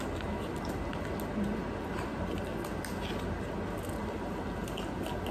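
Steady room hum with a few faint, scattered crinkles and small clicks as a plastic icing pouch is squeezed and cookies are handled.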